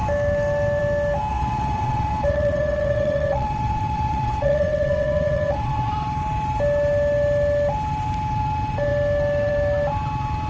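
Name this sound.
level crossing alarm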